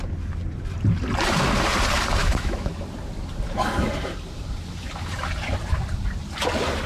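A person diving off a boat into the sea: one loud splash about one and a half seconds in, followed by smaller splashes as he swims.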